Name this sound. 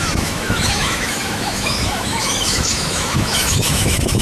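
toy motor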